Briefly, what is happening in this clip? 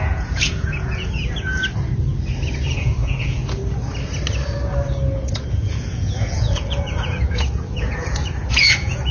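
Chickens clucking, with scattered clicks of snail shells being handled and picked at while eating, over a steady low rumble.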